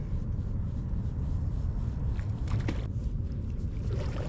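Wind buffeting the microphone in a low, uneven rumble, with a few brief ticks about two and a half to three seconds in.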